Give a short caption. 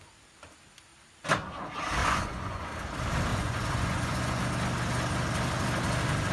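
Ashok Leyland tourist bus engine catching on a cold start after months standing unused.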